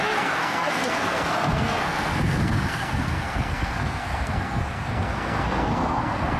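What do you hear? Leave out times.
A large bunch of road-racing bicycles sweeping past: a continuous rush of tyre and wind noise.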